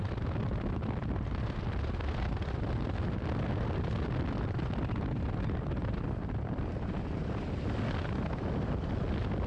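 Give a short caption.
Kawasaki Versys 650 parallel-twin engine running steadily under way on a gravel track, mixed with heavy wind noise on the microphone.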